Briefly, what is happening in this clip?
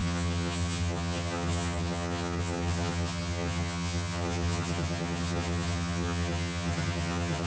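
Heavy rain falling steadily on paved paths, puddles, grass and leaves, a dense even hiss with scattered close drop hits.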